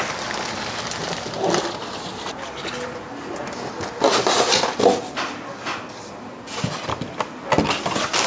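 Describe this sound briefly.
Unboxing handling sounds: cardboard and polystyrene foam packing shifting under the hands.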